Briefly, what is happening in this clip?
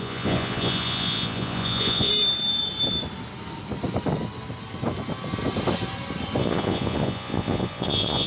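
Road traffic heard from a moving e-rickshaw: vehicle horns honk several times.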